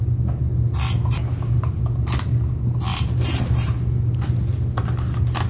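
Toy monster trucks being pushed and rolled across carpet, their wheels and gears whirring and clicking in several short bursts, over a steady low hum.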